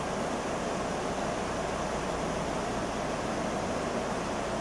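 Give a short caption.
SEPTA Silverliner electric commuter train moving slowly past the platform, giving a steady running rumble.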